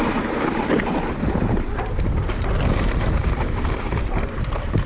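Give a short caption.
Wind buffeting the camera microphone as a Santa Cruz Megatower full-suspension mountain bike descends a gravel and dirt trail at speed, with tyres on loose ground and a steady run of small clicks and knocks from the bike rattling over stones.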